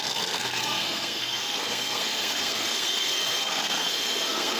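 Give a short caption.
Electric hand mixer with twin beaters running steadily with a high whine, whipping cream and milk into a thick foam.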